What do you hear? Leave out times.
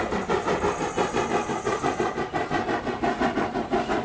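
Steam tank locomotive dressed as Thomas the Tank Engine, working as it hauls a train of coaches: a quick, even chuffing from its exhaust with steady hiss.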